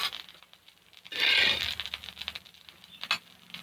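Metal spatula scraping fried brinjal pieces off an iron griddle, with one short scrape about one and a half seconds in and a single light click near the end.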